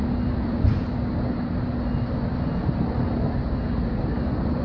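Fire engine's diesel engine running at low speed as the rig reverses, a steady low rumble with a hum under it. A brief thump about a second in.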